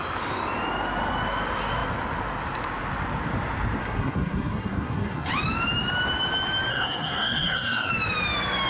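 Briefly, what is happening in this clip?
Fiat Ducato ambulance's siren in a slow wail: each cycle jumps up quickly, holds briefly.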